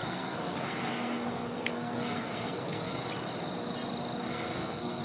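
Crickets trilling steadily in one high, even tone, with a faint low hum coming and going underneath.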